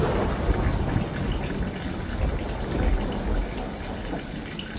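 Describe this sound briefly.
Heavy rain.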